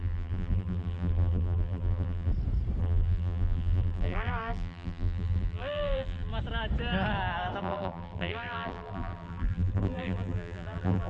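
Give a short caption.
Wind buffeting the microphone of a camera carried on a moving road bike, a steady low rumble.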